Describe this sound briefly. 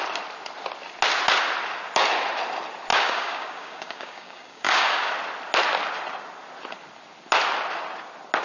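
Fireworks going off in quick succession.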